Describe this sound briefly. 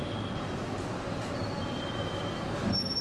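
105-series electric train approaching slowly over curved track and points, its wheels squealing in short high tones over a steady rumble.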